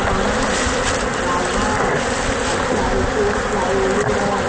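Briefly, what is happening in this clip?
Honeybees buzzing steadily around an open hive, a dense wavering hum.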